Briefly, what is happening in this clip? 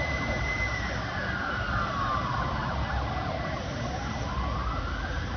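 Fire engine's siren on a slow wail.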